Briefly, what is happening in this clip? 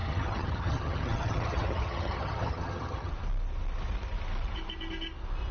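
Dense city traffic heard from inside a moving car: steady engine and road rumble.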